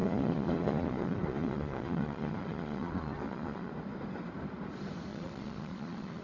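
New York City subway train of R68-series cars pulling away along the track: a steady rumble of wheels on rail that fades as it recedes.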